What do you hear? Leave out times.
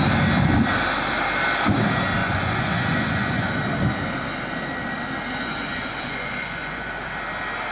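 Jet engine of a jet-powered school bus whining steadily.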